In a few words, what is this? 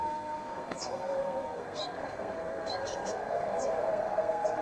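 bumblebee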